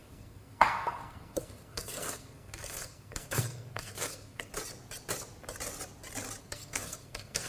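A hand wire whisk beats oil into whipped eggs and sugar in a stainless steel bowl. Rhythmic scraping and clinking strokes against the bowl, a few a second, start about half a second in.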